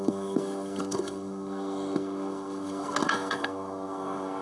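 A steady engine hum runs throughout, with a few sharp clicks and knocks of the aluminum differential housing as its cover is worked apart by hand, the loudest about half a second in and just after three seconds in.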